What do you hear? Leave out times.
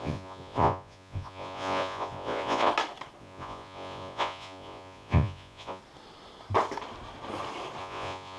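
Cardboard box being unpacked by hand: rustling and scraping of cardboard and paper packing, with scattered sharp knocks and clicks as the plastic strapping is cut away.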